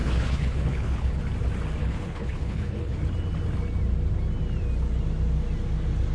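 Twin Volvo Penta diesel engines of a Princess 45 motor yacht running at low revs during close-quarters manoeuvring, a steady low rumble.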